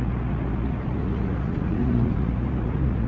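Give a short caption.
Steady low engine rumble outdoors, with a few faint wavering sounds over it.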